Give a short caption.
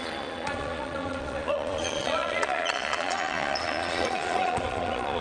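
Basketball game sound in a large echoing gym: a ball bouncing on the hardwood court over and over, with players' and spectators' voices calling out.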